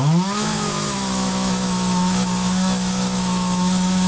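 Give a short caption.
ECHO two-stroke chainsaw running at a fast idle, its idle set so high that the chain keeps turning.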